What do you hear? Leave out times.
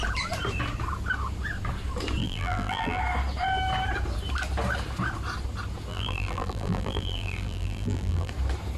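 Poultry calling and clucking in short calls around a feeding basin, with many small clicks of bills pecking at feed in a plastic tray.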